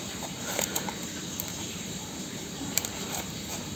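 Utility knife blade cutting the tape seal along the edge of a small cardboard toy box: faint scratching with a few small clicks, the sharpest about three seconds in.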